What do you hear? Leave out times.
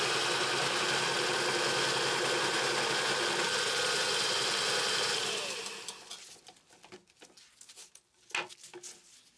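Scroll saw running steadily with its blade cutting through a sheet of lead.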